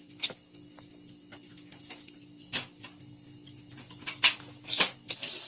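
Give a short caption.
A baby chewing and smacking her lips on soft fruit, with scattered short wet clicks and smacks.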